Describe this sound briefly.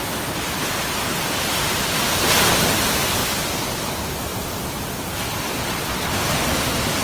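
Ocean surf breaking on a beach: a steady wash of water.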